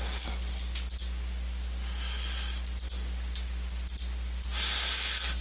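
Scattered light clicks of a computer mouse as a 3D view is dragged around, over a steady low electrical hum.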